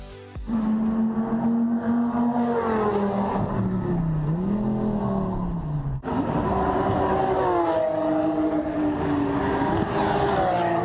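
Racing car engines running hard at a circuit, the engine note holding, falling and rising again as the cars accelerate and pass. The sound cuts sharply about six seconds in to another engine.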